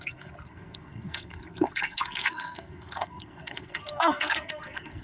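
Water splashing and dripping in a plastic bucket as a freshly caught fish is put in and handled over it, with short splashy bursts about two seconds in and again just after four seconds.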